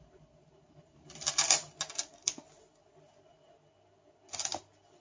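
A tea canister handled and turned in the hands, with fingernails against its sides: short scuffs and clicks about one and a half seconds in, twice more soon after, and again near the end.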